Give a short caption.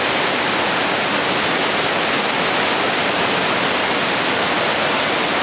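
Mountain torrent rushing over rapids and small falls in a narrow rock gorge: a loud, steady roar of white water.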